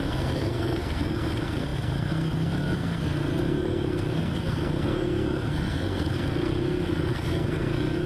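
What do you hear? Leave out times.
Dirt bike engine running steadily under the rider, its pitch rising and falling a little with the throttle as it rides over a muddy track.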